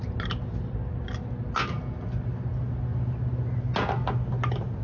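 Handling clicks and taps from a cooking spray can and its plastic cap: the can is set down on a glass tabletop and the cap is put back on. There are two sharp clicks, one under two seconds in and one about four seconds in, with lighter taps around them.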